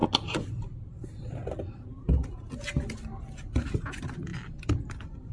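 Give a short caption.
Irregular light clicks and taps of plastic being handled: a plastic funnel set into a motorcycle engine's oil filler hole and a plastic oil bottle opened, over a faint low steady hum.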